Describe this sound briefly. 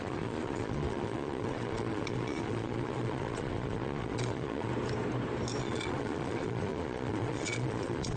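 Open-end spanner working the nuts on a gantry plate's V-wheel bolts: scattered light metallic clicks and clinks.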